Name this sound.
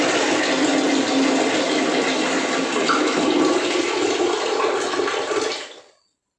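running water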